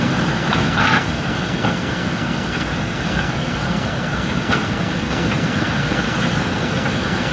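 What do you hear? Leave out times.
JCB 3DX backhoe loaders' diesel engines running steadily under load while the bucket works at a concrete culvert slab, with sharp clanks of concrete and rubble.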